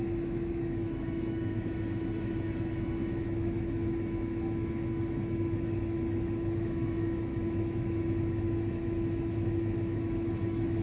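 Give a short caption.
Steady drone of a farm sprayer's engine and drivetrain heard from inside its enclosed cab, with a strong constant hum.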